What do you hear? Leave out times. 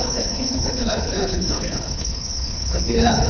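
A lecturer's voice, faint and distant, speaking in a large hall. A steady high-pitched whine sets in suddenly and holds underneath it.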